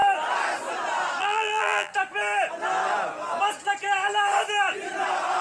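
A crowd of men shouting religious slogans together, in long held shouts of about a second each, repeated several times over steady crowd noise.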